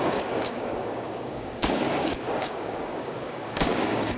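Rifle shots at running boar: three loud shots about two seconds apart, each trailing off in echo, with a few fainter cracks between them.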